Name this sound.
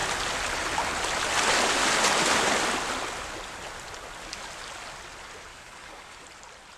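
waves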